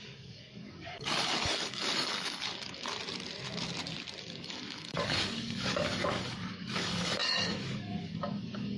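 Bubble wrap and plastic bags crinkling as brake-kit parts are unwrapped and handled, with a few sharp metal clinks of parts knocking together, the loudest about seven seconds in.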